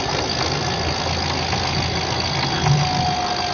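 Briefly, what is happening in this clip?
Electric cockpit winch running steadily to sheet in the headsail after a tack.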